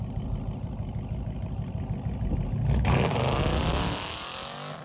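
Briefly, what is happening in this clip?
Truck engines running with a steady rumble and revving.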